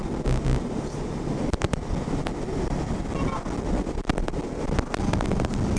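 Steady wind rush on the microphone over a Voge 500R's parallel-twin engine running at road speed on a motorcycle ride.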